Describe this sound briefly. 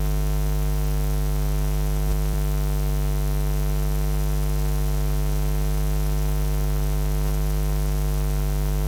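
Loud, steady electrical mains hum: a low buzz with a ladder of overtones, unchanging in level.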